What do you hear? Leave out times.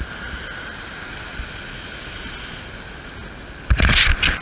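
Shallow surf washing steadily around a person standing in the waves.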